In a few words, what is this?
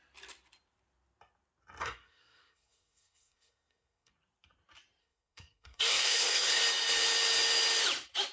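cordless drill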